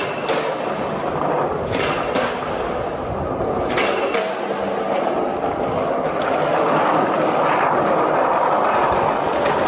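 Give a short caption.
Skateboard wheels rolling on smooth concrete, a steady rolling noise throughout.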